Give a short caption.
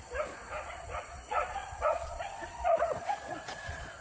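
Hunting dogs yelping and baying in full chase: a couple of single yelps.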